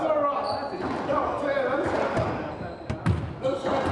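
Indistinct voices talking for the first couple of seconds, then a squash rally starting: several sharp smacks of the ball off racquet and walls in the last second or so.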